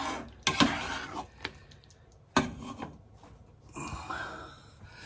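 A spoon stirring thick apple pie filling in a nonstick pot, scraping the pot, with sharp knocks against the pot about half a second in and again near the middle.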